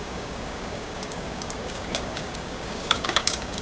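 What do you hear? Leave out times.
Typing on a computer keyboard: two bursts of rapid key clicks.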